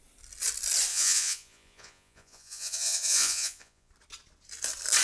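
Flexible spring-steel textured build plate of a 3D printer being bent by hand, with three crackling tears as the printed parts peel loose from its textured surface.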